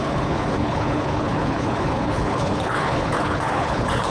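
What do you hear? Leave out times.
Table tennis rallies.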